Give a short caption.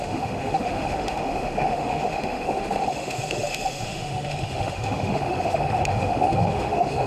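Scuba diver breathing through a regulator underwater.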